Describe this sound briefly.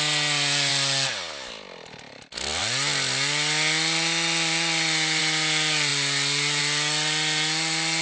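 Stihl 461 two-stroke chainsaw running at full throttle while cutting through a large log, its pitch sagging and recovering as the chain works through the wood.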